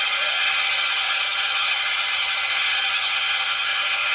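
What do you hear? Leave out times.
Metal lathe running and cutting a polished metal bar: a steady high whir and hiss of the spinning chuck and the tool on the metal.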